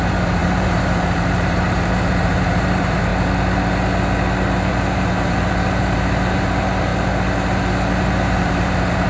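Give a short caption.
Massey Ferguson 360 Turbo tractor's diesel engine running steadily under load at about 1800 rpm, driving a thresher through its PTO shaft, with the thresher running along with it.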